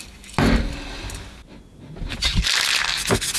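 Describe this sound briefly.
Aerosol spray-paint can hissing in repeated bursts, each a spraying pass of black paint onto the mower's fuel tank and air filter housing, with short pauses between passes.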